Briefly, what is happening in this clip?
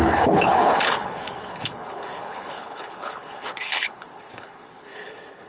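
Hammer striking a stacked pair of 3/4-inch-drive deep sockets, driving a Speedi-Sleeve repair sleeve down a distributor shaft.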